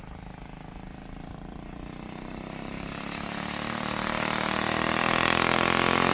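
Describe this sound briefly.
Monowheel motorcycle engine running hard under acceleration.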